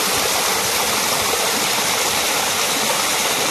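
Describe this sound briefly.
Shallow rocky stream running over stones and down a rock face: a steady rush of flowing water.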